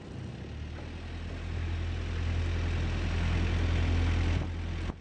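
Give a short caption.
Small motorboat's engine running under way.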